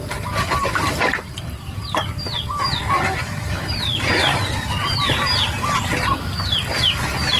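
Chickens calling: repeated short, high, falling peeps and lower clucks. Under them, a wooden stick stirs liquid in a metal bowl, knocking now and then, once sharply about a second in.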